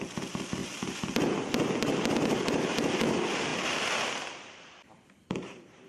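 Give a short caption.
A 1.25-inch, 348-shot fireworks cake firing.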